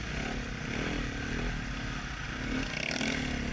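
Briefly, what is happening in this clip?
Husqvarna TE300 two-stroke dirt bike engine revving up and down while being ridden, with wind rushing over the helmet-mounted microphone. Scattered knocks and clatter from the bike over bumps.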